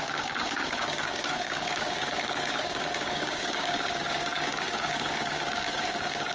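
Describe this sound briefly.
Small electric fan motor with its blades removed, running with a steady hum.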